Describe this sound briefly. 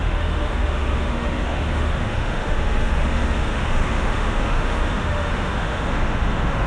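City street traffic: a steady road rumble.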